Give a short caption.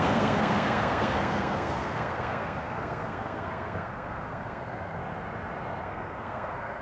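Airbus A320's twin jet engines at takeoff thrust during the takeoff roll.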